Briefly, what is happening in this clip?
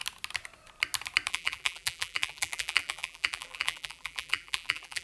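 Steady, fast typing on a custom mechanical keyboard fitted with lubed Durock POM switches, a POM plate and Akko XDA keycaps.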